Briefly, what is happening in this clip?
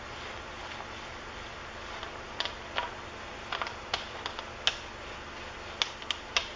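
A small hand roller with a wire handle being worked along the edge of a clay slab on a hump mold, giving irregular light clicks and taps over a steady background hiss.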